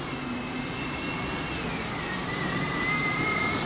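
Single-deck buses running on the road, engine and drivetrain noise with a high whine that dips in pitch about halfway through and then holds steady as the sound grows a little louder.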